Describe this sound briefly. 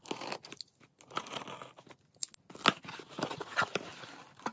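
Packaging being unpacked by hand: irregular tearing and crackling.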